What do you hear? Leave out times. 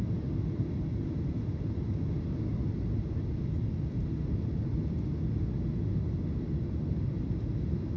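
Cabin noise of a Boeing 737-800 descending on approach to land: a steady low rumble from inside the cabin, unchanging throughout.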